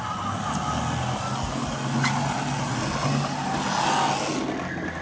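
Battery-powered Toy State Road Rippers Ford F-150 Raptor toy truck driving across a wooden floor, its motor and plastic wheels running with a steady hum.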